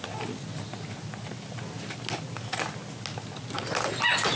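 A few faint clicks of a small plastic toy package being handled, then a short dog vocalization about four seconds in.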